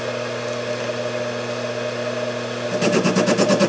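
Mini lathe spindle running at about 584 rpm with a steady motor and gear hum. About three seconds in, the facing tool engages the metal workpiece and a louder, fast rhythmic chatter starts, roughly ten beats a second.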